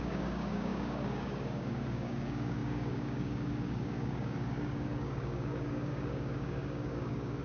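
Viking aircraft engine running steadily at constant speed on a test stand. It is powered from a lead-acid battery alone during an endurance run to see how long it keeps going before the battery gives out.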